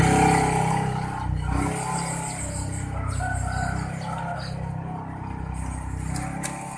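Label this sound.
vehicle engine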